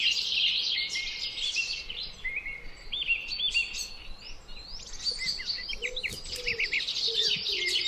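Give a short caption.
Many songbirds singing at once, a dense chorus of quick chirps and trills.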